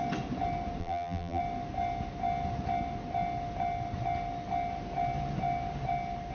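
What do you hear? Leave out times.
Japanese level-crossing warning bell ringing with a fast, even, repeating ding over the low rumble of a JR Kyushu 787-series electric express train running on the rails. The bell keeps ringing without a break while the trains pass at the crossing.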